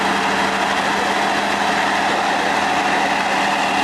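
Tatra 813 8x8 trial truck's diesel engine running at steady revs, loud and unchanging in pitch.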